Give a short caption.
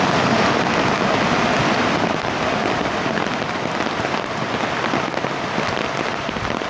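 Steady rain falling on a flooded brick-paved street, a continuous hiss of rain on water and pavement.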